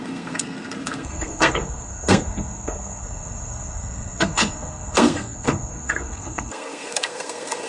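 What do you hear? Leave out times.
Metal hood prop rod and plastic bug shield on a Toyota Tacoma clicking and knocking as the shield is pried up to work the rod out of its hole, which the shield partly covers. Irregular sharp clacks.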